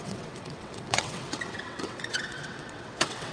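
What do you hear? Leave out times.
Badminton doubles rally: sharp racket strikes on the shuttlecock.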